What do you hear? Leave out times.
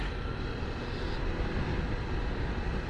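Motor scooter underway at steady speed: a Honda Click 125i's small engine running, with a continuous low rumble of riding noise.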